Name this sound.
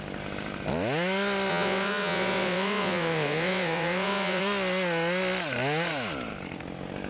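chainsaw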